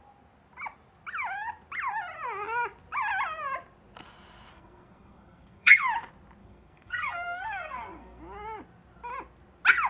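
Pug puppy crying: bouts of high-pitched whimpering whines that slide down in pitch, ending in a few short, sharp yelps.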